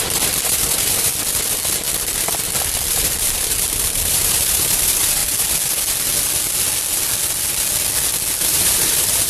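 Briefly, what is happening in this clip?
Weco Laser ground firework fountains hissing as they spray sparks.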